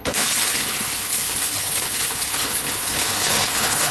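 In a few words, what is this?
welding arc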